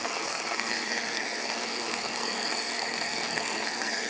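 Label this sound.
belt sander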